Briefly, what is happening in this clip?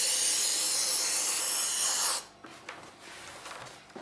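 Compressed-air blow gun hissing in three blasts.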